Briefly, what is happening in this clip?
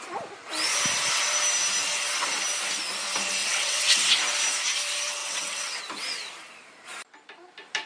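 Electric power tool's motor whining as it cuts wood, its pitch dipping and recovering with the load.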